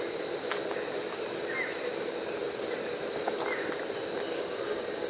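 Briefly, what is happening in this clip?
Tropical rainforest ambience: a steady high insect drone pulsing in short beats.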